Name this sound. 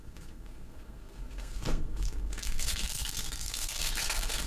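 card pack wrapper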